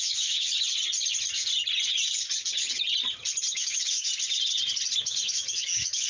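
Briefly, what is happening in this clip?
A flock of budgerigars chattering without pause, a dense mass of high chirps and warbles from many birds at once.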